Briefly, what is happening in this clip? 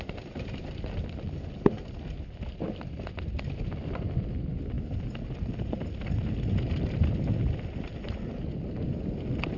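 Downhill mountain bike running over a dirt and rocky trail, heard from a helmet-mounted camera. Wind buffets the microphone and the tyres rumble, with scattered clicks and knocks from the bike rattling over the bumps.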